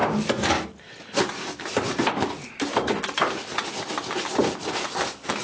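Long-handled scrub brush scraping back and forth over the metal walls of an outboard test tank in repeated, irregular strokes.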